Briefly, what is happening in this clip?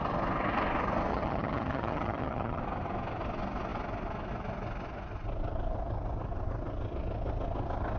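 Coal-fired steam locomotive working hard, its exhaust beating in a rapid, even rhythm over a heavy rumble; it is throwing sparks from the chimney.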